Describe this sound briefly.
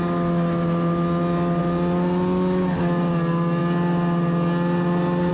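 Arctic Cat M8 snowmobile's two-stroke twin engine running at a steady high pitch while riding.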